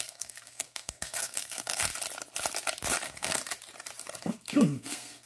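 Plastic trading-card pack wrapper being torn open and crinkled by hand, a steady run of crackling, then a throat clear near the end.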